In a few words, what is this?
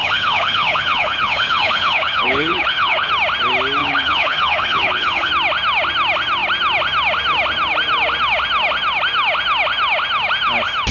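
siren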